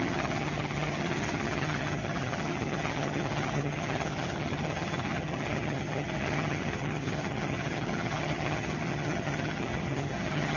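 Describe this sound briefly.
Sikorsky UH-60L Black Hawk, a twin-turboshaft helicopter with a four-blade main rotor, running steadily on the ground with its rotors turning. A constant high whine sits over the rotor and engine noise, with no change in pitch or level.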